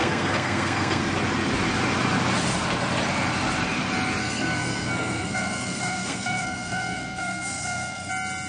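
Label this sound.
train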